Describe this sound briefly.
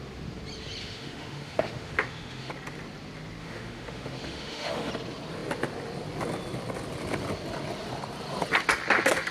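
Skateboard on concrete: sharp clacks of the board against the ground and wheels rolling.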